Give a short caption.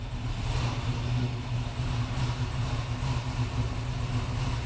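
1969 Camaro's LS3 V8 starting and running, with loud exhaust.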